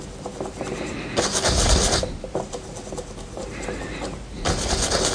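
Paintbrush bristles scrubbing through thick red paint on a palette: two bouts of scratchy rubbing, about a second each, with faint brushing between.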